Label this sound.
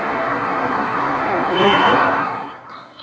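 street noise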